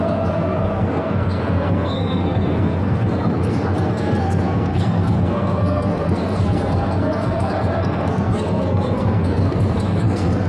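Indoor men's basketball game: the ball bouncing on the court amid steady crowd chatter, with many short sharp sounds from the play.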